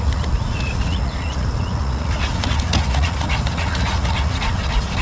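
A dog whimpering in several short high whines over the first second and a half, while a metal fork scrapes and clicks against a camping pan of béchamel sauce, most around the middle.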